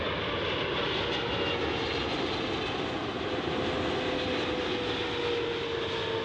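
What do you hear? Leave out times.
Boeing 777-300ER's GE90 jet engines on landing, loud as the airliner passes with a whine that falls in pitch.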